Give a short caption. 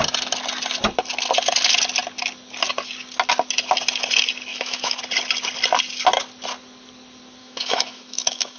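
Plastic housing parts of a Hoover Elite 700 upright vacuum cleaner being handled and fitted together by hand: irregular clicks, scrapes and rattles of hard plastic.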